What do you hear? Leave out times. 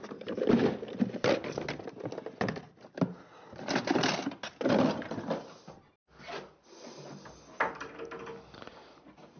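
Hand tools worked against a wooden door: irregular clinks, scrapes and knocks of pliers gripping and twisting out a soft screw whose head has rounded out.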